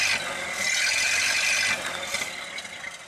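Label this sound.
car engine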